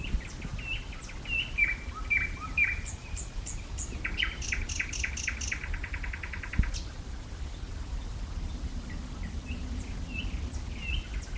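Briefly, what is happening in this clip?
Nightingale singing in three phrases with pauses between. Each phrase opens with short whistled notes and breaks into a rapid trill of repeated notes. A faint low rumble lies underneath.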